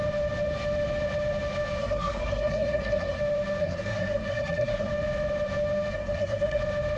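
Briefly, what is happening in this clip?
Motors and propellers of a GepRC MOZ7 seven-inch long-range FPV quadcopter whining at a steady cruise throttle, one unchanging pitch, with wind rumble on the onboard camera's microphone.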